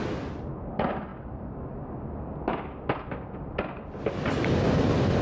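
Scattered sharp clicks and light knocks on concrete just after a Samsung Galaxy Note smartphone has been dropped: the phone and its loose parts being handled. One clear click comes about half a second in and a quicker run of small ticks comes in the middle, over a background hiss that fades early and returns near the end.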